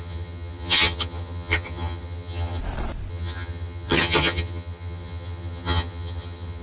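A wooden branch knocking against stone as it is handled and laid across a dry-stone wall: two sharp knocks about three seconds apart, the second the loudest, with a few lighter taps between and after.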